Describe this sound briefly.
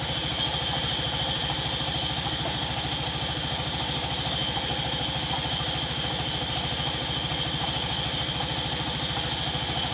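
Sawmill band saw running steadily, its blade cutting lengthwise through a teak log: a constant high whine over the machine's steady hum.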